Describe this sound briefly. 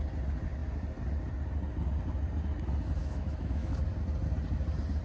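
Norfolk Southern diesel freight locomotives approaching and passing close by, their engine rumble growing steadily louder.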